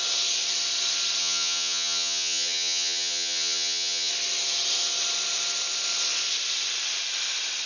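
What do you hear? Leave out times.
Belt grinder running with a steel knife blade held against the abrasive belt on the flat platen, grinding in a bevel: a steady loud hiss of belt on steel over a constant machine hum.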